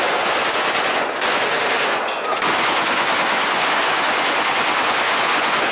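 Celebratory gunfire: rifles fired into the air in a rapid, unbroken string of shots, dipping only briefly about two and a half seconds in.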